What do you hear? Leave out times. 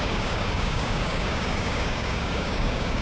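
Heavy sea surf breaking and churning in whitewater against a rocky shore: a continuous, even rush, with wind buffeting the microphone.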